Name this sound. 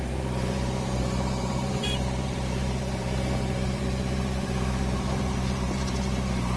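backhoe loader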